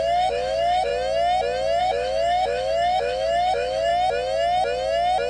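Emergency alert system siren tone: a rising whoop repeated about twice a second, each sweep climbing in pitch and then dropping back at once to start again.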